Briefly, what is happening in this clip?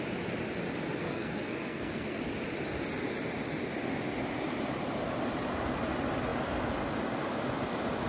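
The Soča, a clear mountain river, rushing steadily over stones and shallow rapids.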